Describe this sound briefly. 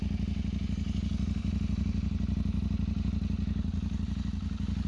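Husqvarna Norden 901's parallel-twin engine, fitted with an Akrapovic muffler and a cat-delete mid pipe, idling steadily with a deep, raspy exhaust note.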